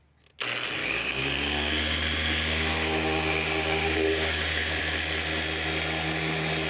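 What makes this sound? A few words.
polisher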